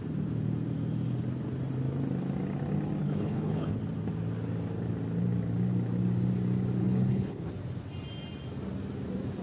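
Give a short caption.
A motor vehicle's engine running over road noise.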